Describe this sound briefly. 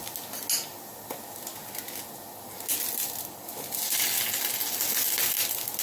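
A spoon clinking against a glass bowl as tomato sauce is scooped out and dropped onto pizza dough in a non-stick frying pan: scattered sharp clinks.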